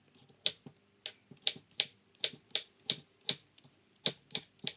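Hand vegetable peeler scraping the skin off a potato in quick, crisp strokes, about two to three a second.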